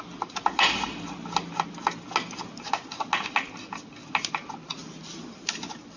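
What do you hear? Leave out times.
Scattered light clicks and taps of a screwdriver and small screws against the metal of the welding inverter as its MOSFETs are screwed down.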